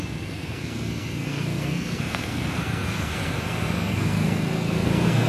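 Road traffic: a motor vehicle's engine running steadily and growing louder toward the end as it comes closer.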